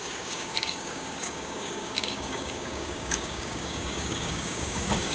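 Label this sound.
train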